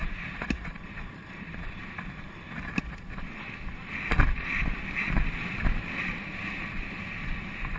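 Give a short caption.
Movement and wind noise of a polo pony being ridden across grass, picked up by a rider-mounted GoPro: a steady, muffled rumble of hoofbeats and rushing air.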